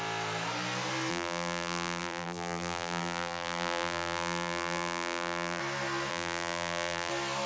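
1970s Ford four-wheel-drive pickup's engine running hard at high revs as it drags a pulling sled. The revs dip briefly about two and a half seconds in, climb back and then hold steady.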